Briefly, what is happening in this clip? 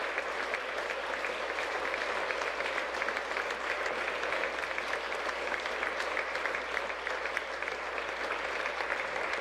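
Large audience applauding.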